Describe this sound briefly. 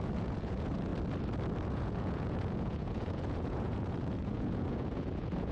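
Skydiving freefall airflow blasting over the camera's microphone: a loud, steady wind rush, heaviest in the low end.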